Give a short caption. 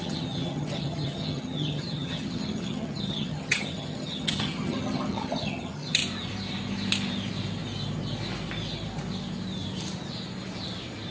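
Backyard birds: chickens clucking and small birds chirping again and again in short falling notes.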